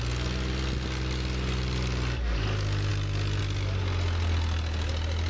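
John Deere tractor's diesel engine running hard under a heavy pulling load, a loud, steady note whose pitch shifts abruptly about two and a half seconds in.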